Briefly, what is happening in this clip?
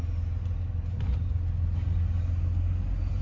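Double-decker bus engine and road noise heard from inside the bus.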